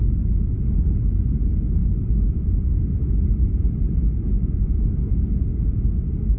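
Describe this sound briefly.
Steady low rumble of cabin noise inside a Boeing 737-800 descending on approach to land: engine and airflow noise heard from a window seat over the wing.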